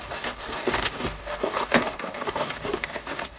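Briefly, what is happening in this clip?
Cardboard box and paper packaging being opened and handled to get a mug out: irregular rustling and crinkling with many sharp clicks.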